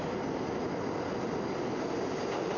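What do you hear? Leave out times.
R32 subway train passing through the station at speed without stopping.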